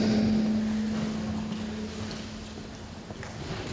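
A pause in a talk: a low steady hum fades away over the first two seconds or so, then a few faint taps near the end.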